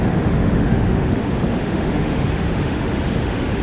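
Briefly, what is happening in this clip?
Whitewater of the Merced River rushing down a boulder cascade.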